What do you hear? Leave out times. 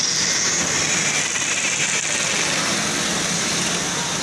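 Town street ambience: a steady wash of traffic noise and hiss, with a few small clicks.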